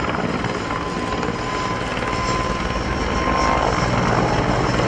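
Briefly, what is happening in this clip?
Mil Mi-26 heavy-lift helicopter flying.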